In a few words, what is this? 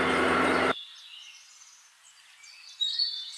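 bird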